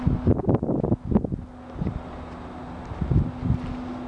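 Wind buffeting a handheld microphone outdoors in irregular gusts, over a steady low hum.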